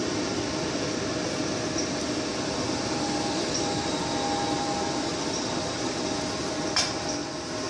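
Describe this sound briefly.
Kitchen exhaust fan running with a steady whir and hum, quite noisy. Over it come three sharp clinks of a utensil against a pan or dish.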